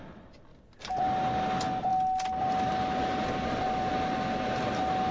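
Starter motor of a Chevrolet Spark-based Domino's DXP car cranking the engine, which does not catch: a steady whine over a rough clatter. The first attempt cuts off at the start, and a second attempt begins about a second in and keeps cranking without the engine firing.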